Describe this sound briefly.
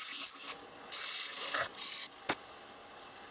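Power tools grinding rust off a steel garden shovel: a rotary tool's grinding stone and a bench grinder's wheel against the metal, running in stretches broken by short pauses.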